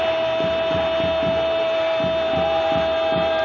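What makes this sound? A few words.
commentator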